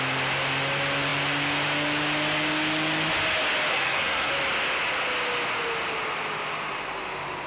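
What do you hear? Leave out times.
Nissan 300ZX's twin-turbo VG30DETT V6 pulling at full throttle on a rolling-road dyno.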